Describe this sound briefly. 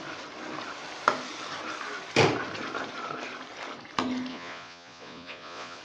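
Steel ladle stirring and scraping in a steel kadhai, with sharp metal-on-metal clinks.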